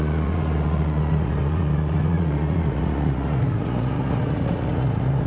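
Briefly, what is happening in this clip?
Engine of an open off-road 4x4 running under load while driving over beach sand. Its pitch steps up and down several times as the throttle and gears change.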